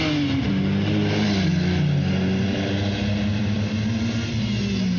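Car engine revving hard under acceleration. Its pitch climbs and drops, then falls steadily away near the end.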